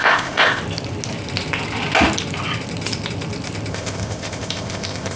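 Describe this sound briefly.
Butter sizzling in a hot cast-iron Dutch oven, with scattered sharp pops and crackles.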